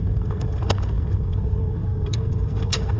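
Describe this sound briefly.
Small plastic 3D jigsaw puzzle pieces clicking now and then as they are handled and pressed together.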